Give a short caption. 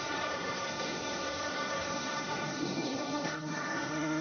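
Eight-head CNC wood-carving lathe running, its high-speed cutter spindles carving the turning wooden blanks: a steady, loud machine whine of several tones over a continuous rush of cutting noise.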